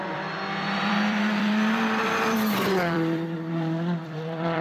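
Citroën C3 R5 rally car's turbocharged 1.6-litre four-cylinder engine coming closer under throttle, its note rising in pitch and loudness. About two and a half seconds in there is a brief crack and the note drops to a lower, steady pitch as the car passes and slows for the bend.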